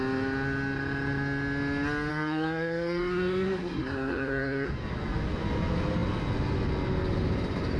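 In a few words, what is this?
motorcycle engine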